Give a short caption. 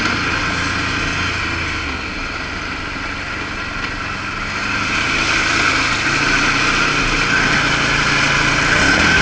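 2013 Can-Am 1000 XT ATV's V-twin engine running under way on a trail, its pitch shifting with the throttle.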